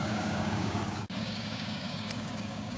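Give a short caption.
Gatra GCH-858 combine harvester's 88 hp engine and machinery running steadily as it cuts rice, a continuous engine drone.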